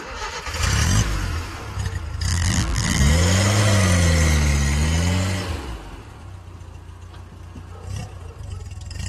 Sound effects > Vehicles
Outside POV from a FIAT 600 engine start. Recorded with: Sound Devices Mix-Pre 6-II, Sennheiser MKH 416.